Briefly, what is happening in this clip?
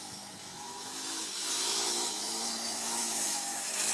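Quad bike engine revving as it is ridden around.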